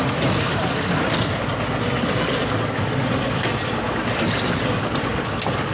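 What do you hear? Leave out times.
A towboat's engine idling with a steady low hum, with wind buffeting the microphone and a few scattered knocks.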